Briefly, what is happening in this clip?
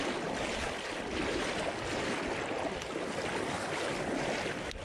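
Rushing noise of fast creek water with wind buffeting the microphone.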